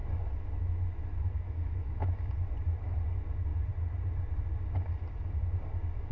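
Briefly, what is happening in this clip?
Car driving at steady speed, heard from inside the cabin as a continuous low rumble.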